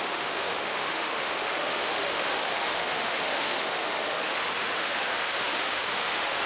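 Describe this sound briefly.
Steady rush of wind on the microphone of a moving motorcycle, with the bike's engine running underneath.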